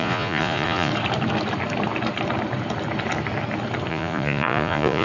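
Tripe curry simmering in a pot, its gravy bubbling with a steady crackle of small pops. There is a single short, sharper knock near the end.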